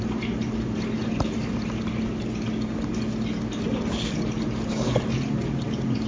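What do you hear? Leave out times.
A 1926 Hamilton 902 12-size, 19-jewel pocket watch ticking faintly, a fast and even tick from its running movement.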